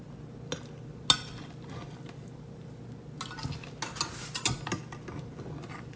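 Slotted metal spatula and fork clinking and scraping against a glass baking dish while an enchilada is worked loose and lifted out: a sharp clink a little over half a second in, then a run of clinks and scrapes from about two and a half to four and a half seconds in.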